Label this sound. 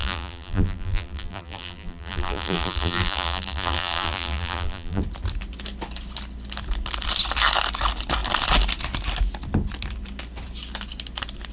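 card pack wrapper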